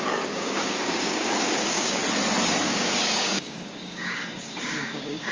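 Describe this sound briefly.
Blue plastic tarpaulin cover rustling and crinkling as it is pulled off a motorcycle.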